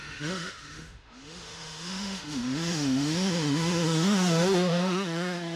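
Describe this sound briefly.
Youth dirt bike engines racing past one after another, their pitch climbing and dropping again and again as the riders work the throttle. Several bikes swell louder as they come by.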